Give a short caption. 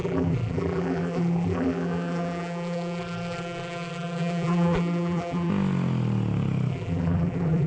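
A Honda BeAT automatic scooter's 110 cc single-cylinder four-stroke engine running through an F2Racing Trioval M stainless slip-on silencer.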